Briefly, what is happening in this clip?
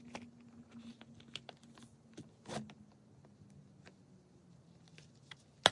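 Small coated-canvas and leather card case handled by hand.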